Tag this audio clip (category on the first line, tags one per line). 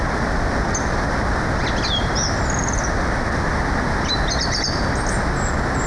Soundscapes > Nature
weather-data
nature
artistic-intervention
Dendrophone
raspberry-pi
modified-soundscape
field-recording
sound-installation
soundscape
data-to-sound
alice-holt-forest
phenological-recording
natural-soundscape